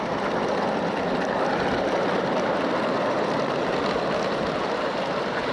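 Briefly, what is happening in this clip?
Accucraft live-steam model of a Pennsylvania T1 locomotive running on garden track: a steady hiss of steam with the rolling of wheels on the rails, growing a little louder and softer as it passes.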